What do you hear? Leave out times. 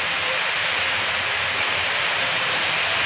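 Heavy tropical rain falling on palm fronds and forest foliage.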